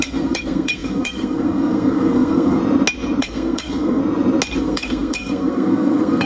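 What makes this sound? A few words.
hammer and anvil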